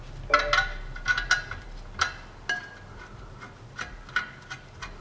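Irregular sharp metallic clinks and ticks with a brief ring, loudest in the first few seconds and lighter after: a clutch pressure plate being fitted against the flywheel and its bolts started by hand.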